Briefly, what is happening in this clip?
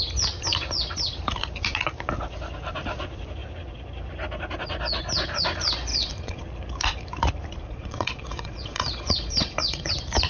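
Dog chewing a piece of meat held in a hand, with sharp, irregular clicks of its teeth.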